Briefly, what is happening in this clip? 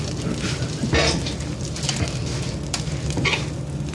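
Pancake batter and butter sizzling on a hot electric griddle as batter is spooned on, with a metal spoon clinking against the glass bowl and griddle.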